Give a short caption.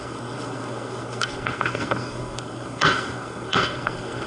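Cloth rag and fingertips pressing a vinyl wrap down onto a plastic RC truck chassis on a tabletop: scattered light clicks and taps.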